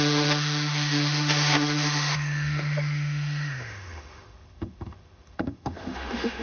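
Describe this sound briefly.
Handheld electric power tool running steadily.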